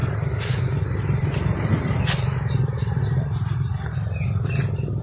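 Motorcycle engine running steadily at low revs, an even low rumble.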